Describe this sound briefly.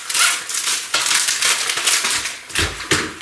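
Plastic bag crinkling and rustling as it is handled, in irregular crackles.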